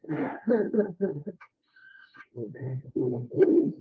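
Men laughing in a room, in choppy voiced spells with a short pause in the middle, from an old video recording.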